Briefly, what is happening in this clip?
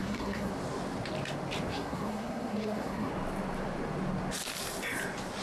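Soft handling sounds of kimbap fillings being laid by hand onto lettuce on a seaweed sheet: light crinkles and rustles of lettuce, shredded fried tofu, cucumber and egg strips.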